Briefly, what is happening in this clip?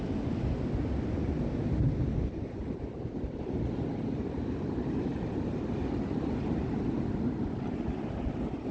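Steady rush of ocean surf breaking on the beach, with wind buffeting the microphone in a low rumble.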